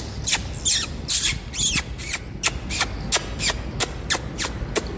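A person calling swiftlets by mouth, making a fast, uneven run of sharp squeaky chirps that fall in pitch, about three or four a second. It stands in for the recorded lure call normally played to draw the birds.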